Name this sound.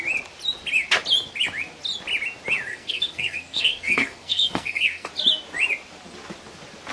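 bird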